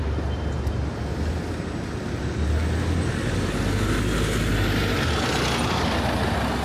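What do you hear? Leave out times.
Steady city road traffic with a low rumble of passing cars and buses.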